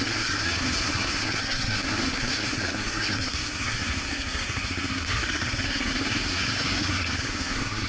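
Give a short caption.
ATV engine running at a steady trail speed, with tyre noise on wet gravel.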